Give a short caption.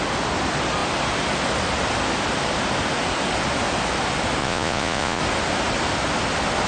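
Whitewater of the Sol Duc River rushing over rocks in its gorge by Sol Duc Falls.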